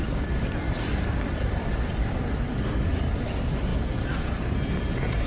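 Steady low rumble of background noise in a large auditorium, with no clear single event standing out.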